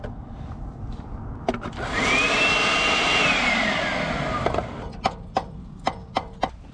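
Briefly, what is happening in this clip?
Makita cordless leaf blower run on its suction side to suck dirt dauber nest debris out of an old carburetor.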